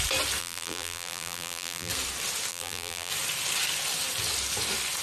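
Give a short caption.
Raw chicken pieces frying in oil with onion and ginger-garlic paste in a nonstick pan, sizzling steadily while a spatula stirs them. The spatula scrapes and knocks against the pan.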